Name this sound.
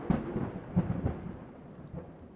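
thunder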